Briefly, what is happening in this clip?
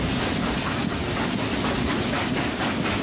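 Reading 2102, a T-1 class 4-8-4 steam locomotive, running under way: a rapid, even beat over a constant hiss of steam.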